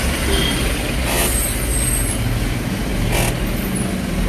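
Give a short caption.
Van engine and road noise heard from inside the cabin while driving: a steady low drone, broken now and then by short knocks and rattles.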